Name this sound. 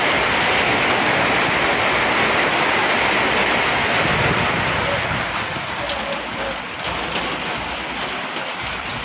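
rain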